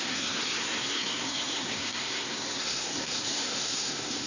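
Chicken strips, green pepper and onion sizzling in a hot steel skillet as about half a cup of water goes in. The sizzle is a steady hiss.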